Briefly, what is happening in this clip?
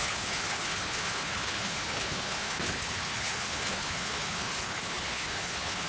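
Steady heavy rain falling on a street.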